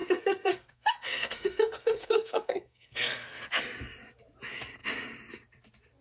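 A girl's fit of laughter: quick pitched ha-ha bursts, then breathier laughs that stop about a second before the end.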